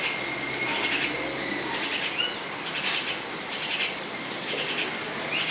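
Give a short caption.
Steady high-pitched drone of insects such as crickets, with scattered short bird chirps and a few faint distant calls.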